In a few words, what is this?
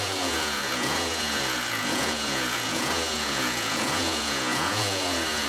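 kart engine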